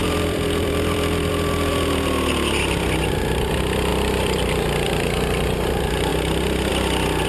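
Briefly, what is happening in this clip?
Racing kart engine heard from the driver's seat, its pitch dropping and climbing again several times as the kart slows for corners and accelerates out of them.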